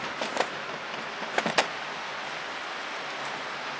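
Steady rushing hiss of air handling, with several sharp clicks and knocks in the first two seconds.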